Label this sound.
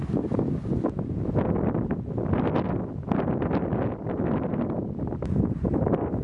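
wind noise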